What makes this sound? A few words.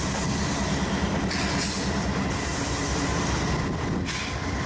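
diesel locomotive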